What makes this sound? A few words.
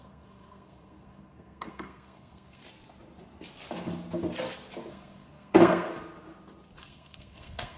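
knock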